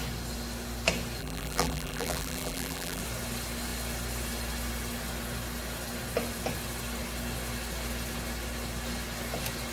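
Shrimp and vegetables sizzling in a pot as a wooden spoon stirs them, with a few sharp knocks of the spoon against the pot, the loudest right at the start and about a second in. A steady low hum runs underneath.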